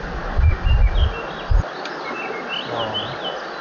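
Small birds chirping in short, quick phrases, twice, over a steady outdoor hiss, with a few low thumps in the first two seconds.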